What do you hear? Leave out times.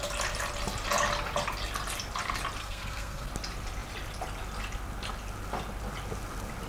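Descaling solution poured from a plastic measuring jug into a coffee machine's plastic water tank: a faint trickle of water.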